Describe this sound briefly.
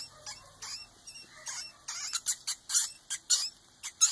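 A mouse squeaking over and over at a cat, in many short, sharp squeaks that come irregularly and at times in quick runs.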